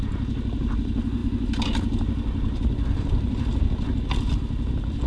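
Yamaha Tenere 700's 689 cc parallel-twin engine running steadily as the motorcycle rides along a rough lane, with a couple of brief clatters from the track.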